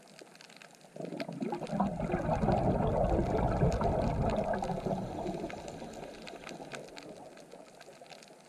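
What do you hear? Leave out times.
Underwater rush of a scuba diver's exhaled bubbles.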